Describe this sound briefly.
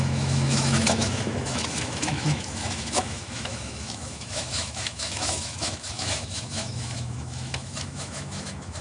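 Abrasive scuff pad scrubbing the coolant outlet's seat on the engine, irregular rubbing and scraping with scattered clicks, cleaning the surface so the new seal won't leak.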